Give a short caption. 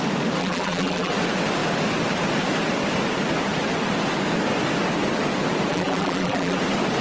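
Muddy floodwater of a flash flood rushing and churning in whitewater past an undercut road edge: a steady, unbroken rush of water.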